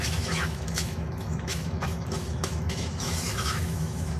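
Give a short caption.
Wooden spatula stirring and scraping a thick, wet besan halwa mixture (gram flour cooked in ghee and sugar with water) in a nonstick pan, with scattered clicks of the spatula against the pan over a steady low hum.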